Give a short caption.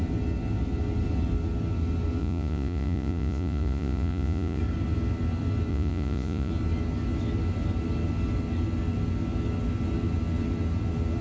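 A Boeing 737-800's CFM56-7B jet engines at takeoff thrust, heard from a window seat inside the cabin. There is a steady, heavy roar with a faint high whine through the takeoff roll, liftoff and initial climb.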